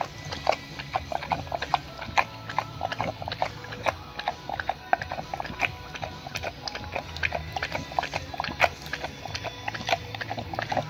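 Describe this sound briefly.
A dog lapping water and licking peanut butter off a spoon in a stainless steel bowl.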